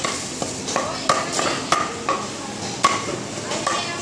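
Meat cleaver chopping through a black-skinned chicken onto a round wooden block: about a dozen quick, uneven chops, each a sharp knock with a short ring, over a steady hiss.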